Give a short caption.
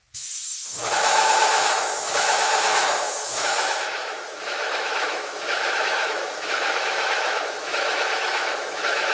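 Airless paint sprayer gun spraying paint onto a wall.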